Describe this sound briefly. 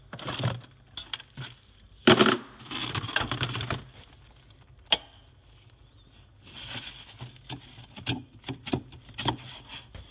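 Pliers and hands working a plastic fridge panel loose: irregular clicks, knocks and rattles of plastic and metal.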